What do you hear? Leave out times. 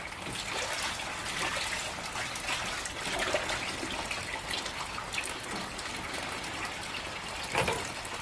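Steady trickling, running water.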